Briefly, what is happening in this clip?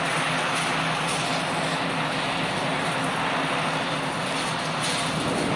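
GE C44-9W diesel locomotive running with a steady engine drone as it leads a hopper train toward the listener, with rail and wheel noise.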